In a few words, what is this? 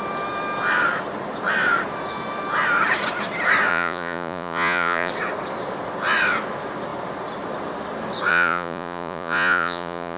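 crow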